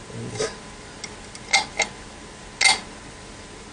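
Clear plastic syringe clicking and tapping against a metal quart paint can as it is worked in the clear coat: a few sharp clicks, the loudest near three seconds in.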